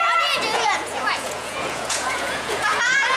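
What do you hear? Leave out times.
Young girls' voices shouting and calling out across a sports field.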